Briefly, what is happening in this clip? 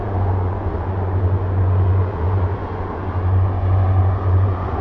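Distant freight train's diesel locomotives giving a steady low rumble, while a car passes on the highway.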